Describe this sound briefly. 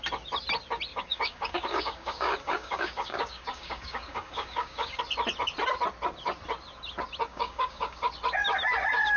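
Mother hen clucking softly in long, rapid, even runs while her chicks peep around her.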